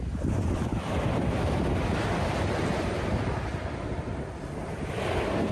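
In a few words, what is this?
sea waves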